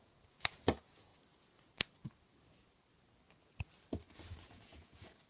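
Handling noise from hands working blu tac close to the microphone: a few sharp taps and clicks, mostly in pairs, then about a second of soft rubbing as a rolled strip is laid on a wooden table.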